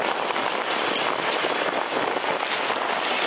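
Diesel engines of buses driving past close by, a steady dense noise with scattered sharp clicks.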